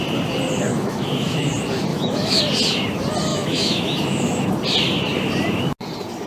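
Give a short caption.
Songbirds singing, a steady run of short high phrases one after another.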